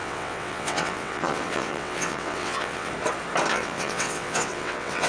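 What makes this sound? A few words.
metal guard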